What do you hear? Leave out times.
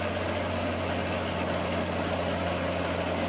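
Heavy farm tractor diesel engines working on a maize silage clamp, a Valtra tractor packing the chopped maize and a Fendt Favorit 916 pulling a loaded forage wagon onto it. The steady engine note jumps to a new pitch and level several times.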